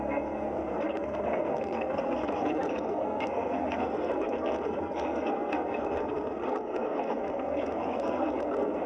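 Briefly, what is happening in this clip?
Side-by-side UTV engine running under load, heard from the driver's seat.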